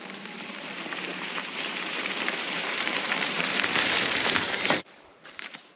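Fat tyres of a Cyrusher Kommoda electric fat-bike crunching over a gravel forest track, a crackling noise that grows louder as the bike rides up and passes close by, then cuts off suddenly about four and a half seconds in.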